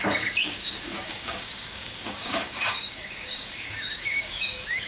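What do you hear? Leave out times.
Nature sound track of birds chirping over a steady high insect and cricket hiss.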